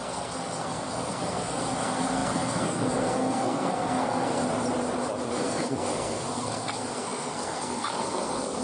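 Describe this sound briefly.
Heavy road traffic: a large vehicle passing.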